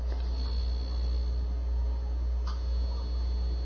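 Steady low electrical hum on the recording, with a faint thin high whine starting about half a second in. Two faint clicks come through, one just after the start and one near three seconds.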